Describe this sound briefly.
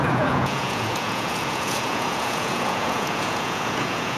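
Steady rushing background noise.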